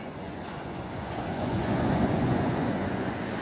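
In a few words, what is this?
ocean waves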